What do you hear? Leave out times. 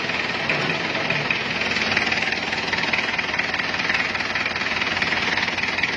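Isuzu Panther 2.3-litre diesel engine idling with a steady, even clatter.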